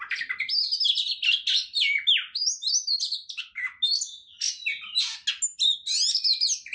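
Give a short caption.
Oriental magpie-robin singing a fast, unbroken run of varied whistles, chirps and trills.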